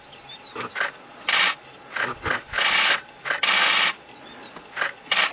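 A run of about a dozen short rasping, rubbing scrapes at an irregular pace, some brief and some lasting up to half a second.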